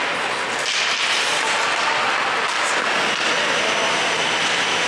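Ice hockey practice on the rink: a steady hiss of skates scraping the ice, with a sharp clack about a second in and two more near the three-second mark.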